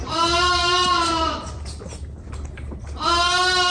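Lambs bleating while being bottle-fed: two long, steady calls, each about a second and a half, the second starting about three seconds in.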